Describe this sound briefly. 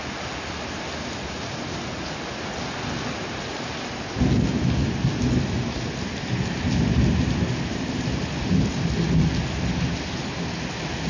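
Heavy rain pouring steadily onto a paved car park and parked cars.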